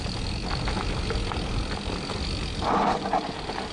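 Mountain bike rolling fast down a gravel trail: wind rumbling on the camera microphone, tyres crunching over gravel, and short clicks and rattles from the bike, with one louder jolt about three seconds in.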